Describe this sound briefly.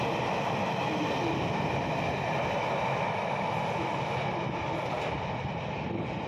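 The Mingri tourist train running through an underground station without stopping.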